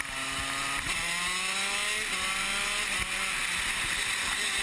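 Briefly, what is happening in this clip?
Two-stroke shifter kart engine revving hard and buzzing. Its pitch climbs in repeated rising sweeps as it pulls through the gears and drops back at each shift or lift.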